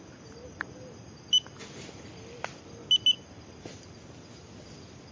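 Short, high, even-pitched beeps: one, then a quick pair about a second and a half later, over faint forest background with soft, low, wavering calls and a few light clicks.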